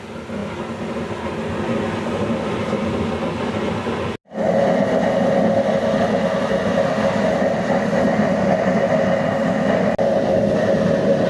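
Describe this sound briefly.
Homemade kerosene blast burner, fed with air from a compressor, running with a steady hiss as it fires a clay-pot melting furnace.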